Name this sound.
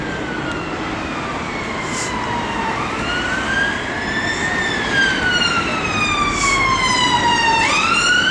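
fire engine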